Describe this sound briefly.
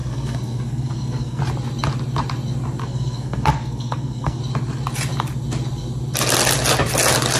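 Kitchen food-prep sounds over a steady low hum.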